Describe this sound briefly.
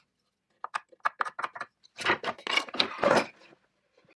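Clicks, scrapes and a few sharp knocks of metal parts being handled.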